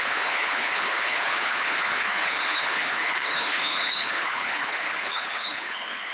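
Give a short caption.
Audience applauding steadily.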